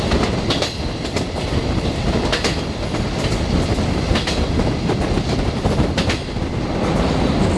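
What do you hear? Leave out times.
Train running at speed over jointed track, heard from aboard.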